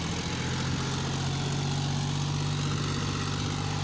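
John Deere 5042D tractor's three-cylinder diesel engine running steadily while pulling a rotavator through dry soil, with an even, unchanging pitch.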